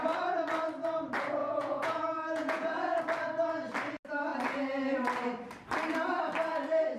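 A group of women singing together while clapping their hands in a steady beat, a few claps a second. About halfway through the sound cuts out for an instant, then the singing and clapping go on.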